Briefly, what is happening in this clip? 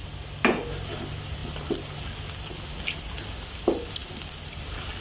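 Chopped onion, ginger, garlic and green chilli sizzling in hot oil in a steel pan.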